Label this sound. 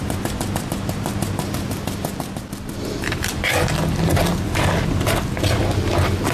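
sieve and chopsticks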